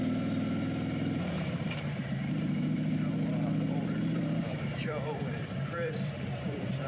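Harley-Davidson Road Glide Special V-twin with a Bassani 2-into-1 exhaust running at low city speed. Its note eases off about a second in, picks up again, then drops to a lower, uneven note about four and a half seconds in.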